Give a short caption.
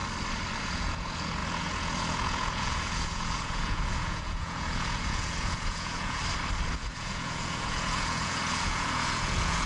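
Piper PA-28 light aircraft's piston engine and propeller running steadily at low power as it taxis on grass.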